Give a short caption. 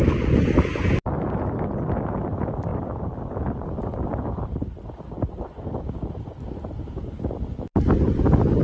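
Wind rushing over the microphone of a camera on a moving bicycle, a steady low rumble.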